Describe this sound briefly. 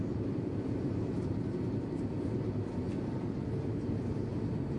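Steady low rumble inside the cabin of an Airbus A350-900 taxiing, its Rolls-Royce Trent XWB engines at idle, with a faint steady hum.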